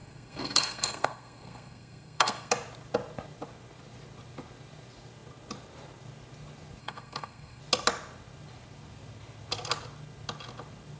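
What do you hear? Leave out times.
Scattered metal clicks and clinks, in small clusters, as a hex key works the M8×20 bolts fixing a chair's seat plate, over a low steady hum.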